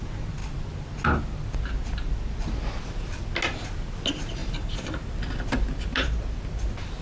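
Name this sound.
wooden model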